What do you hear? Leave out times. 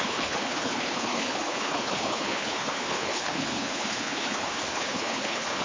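Steady loud rushing of water in a canyon.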